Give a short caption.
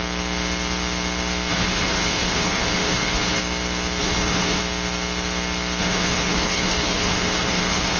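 Steady electrical hum and buzz under a constant hiss, with no other sound.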